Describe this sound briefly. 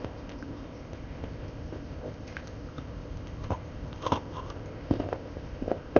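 Mouth sounds of eating vegetable chowmein noodles.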